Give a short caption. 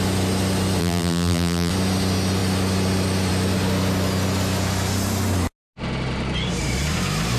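Wood-Mizer LT35 hydraulic sawmill running steadily, its band blade sawing through an eastern red cedar log.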